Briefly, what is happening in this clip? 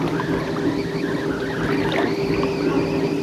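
A steady low motor hum, with a faint wavering chirping above it and a few small clicks of handling.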